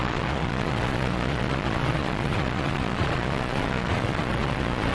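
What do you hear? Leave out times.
Steady rushing water noise from an aquarium's filtration.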